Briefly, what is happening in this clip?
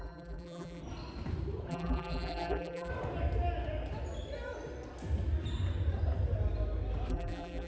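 Gymnasium ambience in a large echoing hall: balls bouncing and knocking on the hardwood floor, short sneaker squeaks, and voices chattering.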